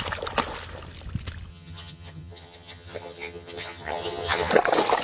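Hands digging and scooping through soft, waterlogged tidal-flat mud: irregular wet squelches and sucking sounds, with water sloshing and dribbling, getting louder from about four seconds in.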